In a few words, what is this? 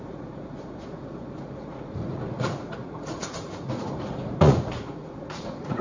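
kitchen clatter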